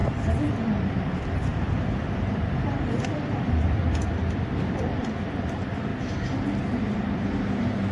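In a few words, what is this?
room noise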